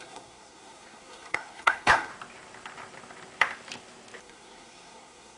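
A screwdriver and small screws clicking and knocking against a plastic project box and its circuit board as the board is screwed in. There are a few light clicks, a cluster of louder knocks about one and a half seconds in, and another sharp knock about three and a half seconds in.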